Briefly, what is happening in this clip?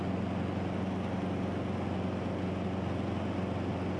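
Light aircraft's engine droning loudly and steadily, heard from on board, its low pitch holding constant throughout.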